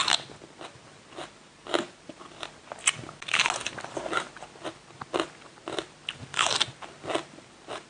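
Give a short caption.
Crisp crunching bites and chewing of a raw green bell pepper, a dozen or so separate crunches at an uneven pace.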